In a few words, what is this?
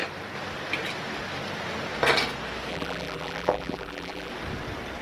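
object handling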